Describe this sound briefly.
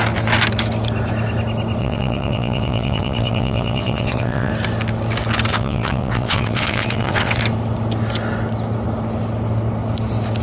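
Glossy paper catalog pages being turned and handled, with scattered crisp rustles, over a steady low hum.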